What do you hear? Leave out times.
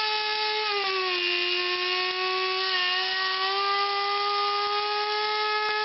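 Electric coffee grinder running: a steady high motor whine over the gritty noise of the beans being ground.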